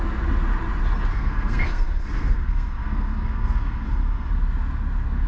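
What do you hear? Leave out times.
Škoda 39T tram running along the track, heard from on board: a steady low rumble of wheels and drive.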